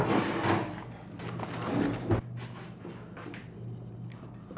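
Handling noises as a baked salmon is lifted from a glass bowl onto a plate with two wooden spatulas: a loud rustle and knock at the start, then scattered light knocks and scrapes of wood on glass and china.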